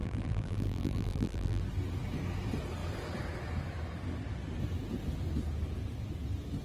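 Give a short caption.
GWR Class 802 bi-mode train rolling into a station platform on its underfloor diesel engines, a steady low rumble of engines and wheels on rail as it slows.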